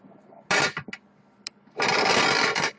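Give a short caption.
A small whiteboard on a stand being set down on a glass tabletop.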